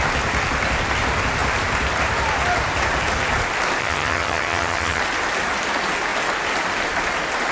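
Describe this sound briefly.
Concert-hall audience applauding, a dense steady clapping that fills the hall.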